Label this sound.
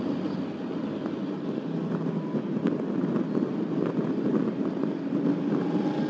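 car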